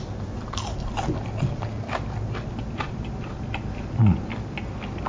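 Someone chewing a crispy fried chicken nugget close to the microphone: a run of small, irregular crunches. About four seconds in there is one brief, falling hum.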